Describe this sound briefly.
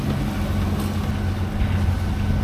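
Steady low hum of a sailing yacht's engine as the boat is under way, with wind and water noise over it.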